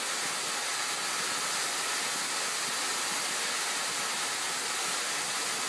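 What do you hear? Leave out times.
Homemade jet engine test rig running steadily, a loud rushing of air through the compressor intake with a faint high whine.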